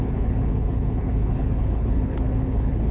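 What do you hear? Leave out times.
Car driving at low speed, a steady low rumble of engine and tyres on the road, with a continuous high-pitched chorus of insects such as crickets.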